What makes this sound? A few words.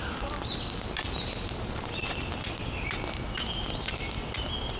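wood chopping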